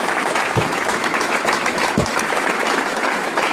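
Audience applauding steadily in a lecture hall, with two dull thumps about one and two seconds in.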